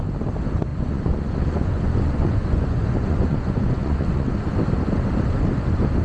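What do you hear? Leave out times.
Car driving along an asphalt road: a steady rush of tyre and wind noise, with wind buffeting the microphone.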